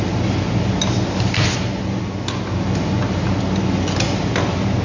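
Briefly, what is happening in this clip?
Irregular metal clinks and taps of a wrench working the rear axle nut of an electric scooter, with three louder ringing clinks, over a steady low hum.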